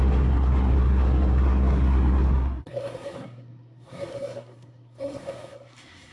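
A loud, steady low engine rumble that cuts off abruptly about two and a half seconds in, followed by three short squealing scrapes.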